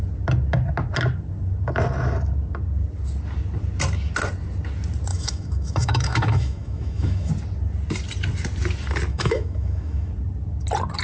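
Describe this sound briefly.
Irregular light clicks and clinks of small hard objects being handled.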